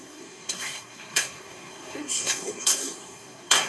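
Metal spatula stirring thick vegetable curry in a metal kadai, clanking against the side of the pan about six times at uneven intervals, with the loudest clank near the end.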